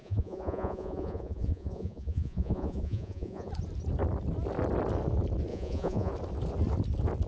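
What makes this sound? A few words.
wind noise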